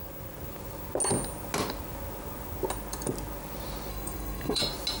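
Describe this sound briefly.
Scattered metallic clinks and knocks of a Rotax two-stroke engine's crankshaft, its bearings knocked loose in the tunnel bore, being worked free of the split aluminium crankcase.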